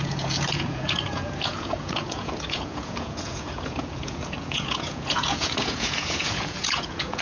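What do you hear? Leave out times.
Close-miked eating sounds of two people biting and chewing crispy fried fish and sisig, a dense run of sharp crunches and wet clicks.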